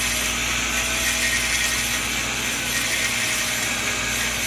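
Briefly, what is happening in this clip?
Drill-driven cylinder hone spinning steadily in an oiled, scored bore of a Ford 5.0 V8 block, its stones scraping against the cylinder wall. The honing is being tried to knock down raised metal around deep gouges in the bore.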